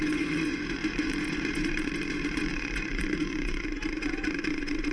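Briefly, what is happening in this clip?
Enduro motorcycle engine running at a steady, moderate throttle while the bike rides along a trail, its pitch holding nearly level.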